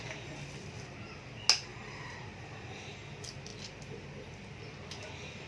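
Eggs being cracked and separated by hand: one sharp crack of shell a little under two seconds in, with a few fainter clicks of shells being handled, over a low steady hum.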